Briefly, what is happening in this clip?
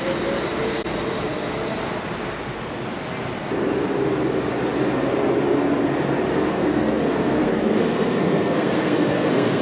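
City street traffic: vehicles running past steadily.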